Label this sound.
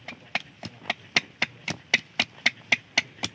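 chopping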